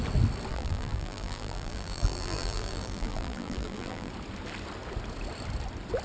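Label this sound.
wind and water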